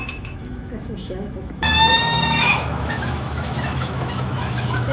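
A breadstick knocks against a stemmed wine glass with one short ringing clink, then a chicken calls once, loudly, for under a second over outdoor background noise.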